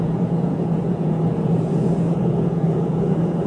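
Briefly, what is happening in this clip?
A steady low hum with one constant low tone, like a motor or appliance running, unchanged throughout.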